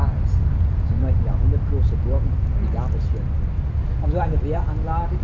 Cathédrale Saints-Michel-et-Gudule, Place Sainte-Gudule, Bruxelles, Belgium - cathedral between money and money...
Excerpts from a nightly walk through Brussels with Stephaan; a bit of out-door tourism during a study trip on EU migration-/control policy with Iris and Nadine of v.f.h.
17 October